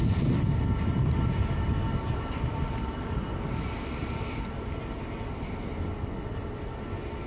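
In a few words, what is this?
freight train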